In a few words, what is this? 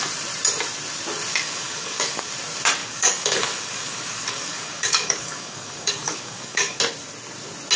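stir-frying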